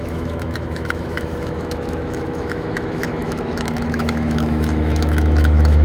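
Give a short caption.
Young raccoons chewing and crunching scattered dry food bits on rock: a steady patter of small crunches.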